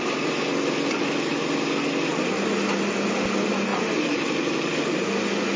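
Case backhoe loader's diesel engine running steadily while it works its boom to pull a truck out of a drain, the engine note shifting about two seconds in and again near the end.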